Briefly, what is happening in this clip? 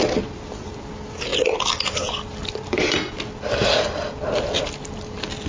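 Eating roasted beef bone marrow.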